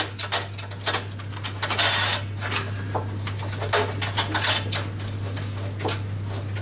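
Small irregular clicks and rattles of a metal washer and plastic wing nut being fitted and spun by hand onto a bolt in a lawn mower's handle bracket, with a brief scrape about one and a half seconds in. A steady low hum runs underneath.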